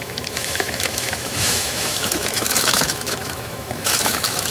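Plastic toy packaging being handled: scattered light clicks and taps with a short crinkle about one and a half seconds in, and a sharper click about three seconds in.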